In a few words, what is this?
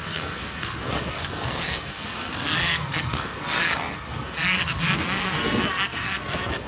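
dirt bike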